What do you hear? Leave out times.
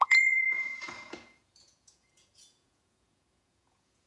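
Cutlery and crockery knocking and scraping during a meal.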